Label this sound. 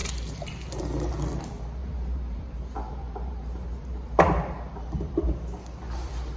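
faucet water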